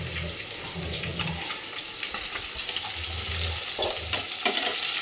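Food sizzling in a frying pan as small fried fish are added and stirred in with a metal spatula, with a sharp clink about four and a half seconds in.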